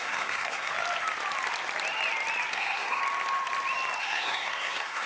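Audience applauding steadily after a concert band performance, a dense even clapping, with a few high-pitched calls from the crowd rising over it in the middle.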